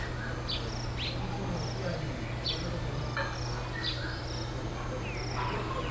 歷坵部落, 金峰鄉金崙林道 - In the streets of Aboriginal tribes
In the streets of Aboriginal tribes, Bird cry, traffic sound, Dog barking